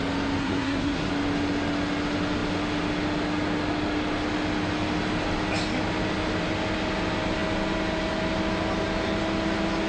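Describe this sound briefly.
Bus engine and road noise heard from inside the moving bus.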